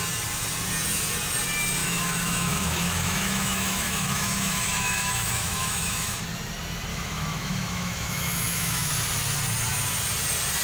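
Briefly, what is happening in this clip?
Steady mechanical whirring hum with a low rumble.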